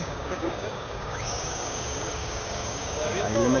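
Wind rumbling on the microphone. From about one and a half seconds in, a steady high-pitched whine comes in and holds: the electric motor and propeller of a radio-controlled E-flite Piper J3 Cub flying overhead. A man's voice starts near the end.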